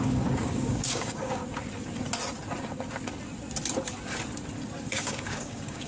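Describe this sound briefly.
A metal spatula stirring chunks of pork and potato in a wet sauce in an aluminium pan, scraping and knocking against the pan many times over most of the stretch.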